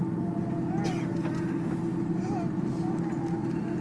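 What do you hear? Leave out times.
Cabin noise of an Airbus A330-300 rolling along the runway after landing: a steady low hum of engines and airflow.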